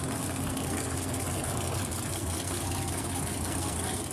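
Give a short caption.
1986 Chevrolet Monte Carlo SS pro street drag car's engine idling through its exhaust.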